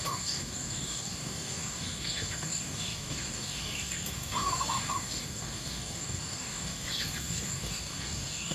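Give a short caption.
Forest birds calling.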